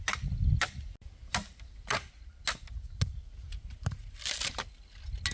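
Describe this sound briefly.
Blade chopping wood.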